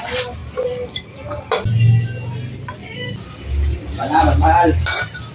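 Metal cooking utensil knocking and clicking against a wok and a ceramic plate as cooked pancit canton noodles are served out, a few sharp clicks spread through, the loudest near the end.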